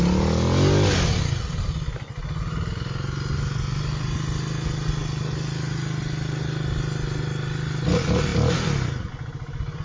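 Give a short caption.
Kawasaki KX250 dirt bike engine running under a rider on a dirt trail. It pulls at low revs for much of the ride.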